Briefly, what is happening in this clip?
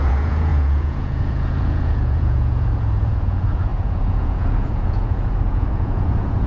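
Suzuki Gladius V-twin motorcycle engine running at low revs in slow stop-and-go city traffic, mixed with the steady noise of the surrounding cars and lorries.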